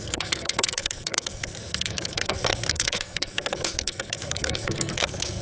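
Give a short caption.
Wood fire crackling and popping in a fireplace: many sharp, irregular pops all the way through over a low rumble of the flames.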